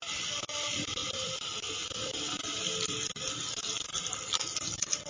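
Boiled peas and ground onion-tomato masala sizzling in oil in a steel kadai, with a steady hiss, while a plastic spatula stirs them.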